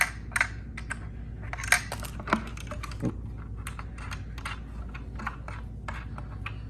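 Clicking and ticking of plastic and metal as the captive thumbscrew of a monitor stand's base is turned by hand to fasten the base to the stand. The clicks come quickly at first and then more sparsely, with a short scrape near the middle.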